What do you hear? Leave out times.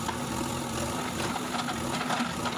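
JCB 3DX backhoe loader's four-cylinder diesel engine running steadily under load while the backhoe bucket digs into loose soil.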